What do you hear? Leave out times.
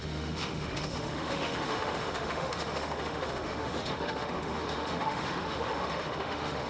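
Excavator's diesel engine running steadily, with rattling and clanking of metal.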